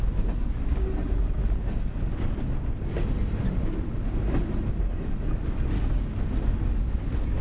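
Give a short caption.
Freight cars of a manifest train rolling slowly past close by: a steady rumble of steel wheels on the rails.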